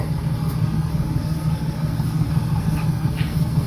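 A steady low rumbling hum runs throughout, with a few faint light clicks.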